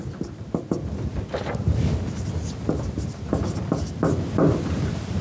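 Dry-erase marker writing on a whiteboard: short scratchy strokes and light taps of the tip against the board as an equation is written out.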